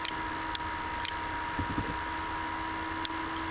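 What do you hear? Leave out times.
A few faint, scattered computer-mouse clicks over a steady electrical hum and hiss from the recording setup.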